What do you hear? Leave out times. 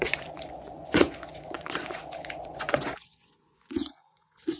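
Hands squeezing and kneading fluffy slime, giving wet squishes with crackly popping from trapped air.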